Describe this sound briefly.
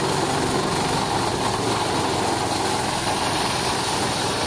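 Engine-driven double-blower mini rice thresher running steadily at working speed while rice stalks are fed into its threshing drum: an even, loud machine noise of engine, drum and blowers.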